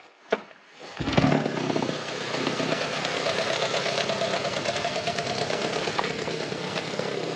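25 hp Johnson two-stroke outboard motor starting up: after a short knock about half a second in, the engine catches a little later with a brief burst of revs, then settles into steady running.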